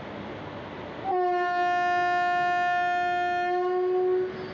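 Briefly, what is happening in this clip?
WAP-4 electric locomotive sounding its horn as it departs.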